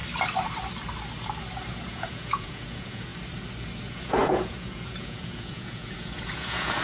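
Chicken broth poured from a glass measuring cup into a stainless steel skillet. A sharp double knock about four and a half seconds in is the loudest sound, with a few small clicks before it.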